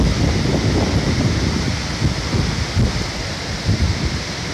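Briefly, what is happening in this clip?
Large waterfall (Wachirathan Waterfall) heard from close below as a loud, steady rush of falling water. Uneven low buffeting of wind on the microphone runs underneath.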